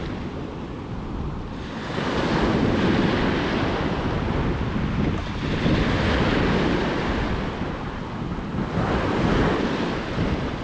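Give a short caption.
Sea surf.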